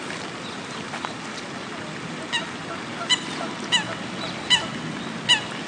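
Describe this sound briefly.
Mallard ducks quacking.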